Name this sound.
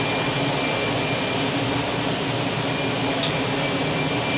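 fan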